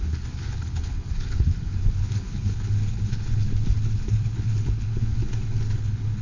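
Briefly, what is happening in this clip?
Motor vehicle driving.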